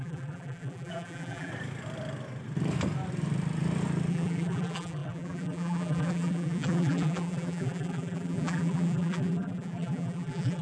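A motor engine running steadily close by, getting louder about two and a half seconds in, under a busy market din. A handful of sharp knocks come through it, likely the knife blade striking the wooden chopping block as a big mrigal fish is split open.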